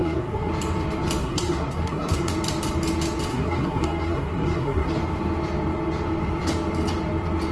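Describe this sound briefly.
A steady hum of several held tones, with scattered light clicks and taps from wires and terminals being handled on top of a lithium battery.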